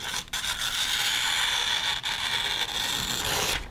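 Folding knife blade slicing through a thin phone-book page, a steady papery hiss lasting about three and a half seconds. It is an edge check after 150 sisal rope cuts: the edge still cuts, "not bad", though duller than new.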